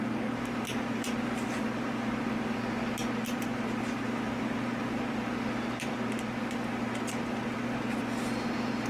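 Small knife blade cutting into a feather quill's shaft to trim the nib angle: crisp clicking snips, a pair about half a second in, another pair a couple of seconds later and a few more after, over a steady low hum.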